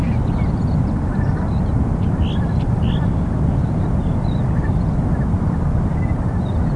Soundscapes > Nature
seabird conversations 2 - baywood - 12.25
Various birds along the shoreline, out in the water, and in the sky talk and sing.
estuary, shore-birds